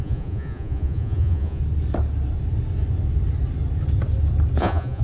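Two sharp knocks of a hard cricket ball about two and a half seconds apart, the second much louder with a short ring, over a low steady rumble.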